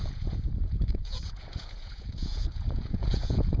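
Wind rumbling on the microphone with irregular handling knocks, as a fish hooked on a fly line splashes and thrashes at the water's surface.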